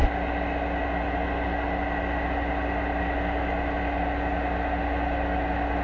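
Steady underwater noise with a low, even hum, recorded by a GoPro camera in its waterproof housing.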